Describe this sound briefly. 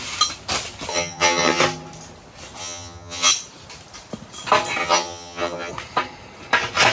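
Sheet-steel box wood stove clanking and ringing as it is handled and stood up on its legs: a string of irregular metal knocks and scrapes.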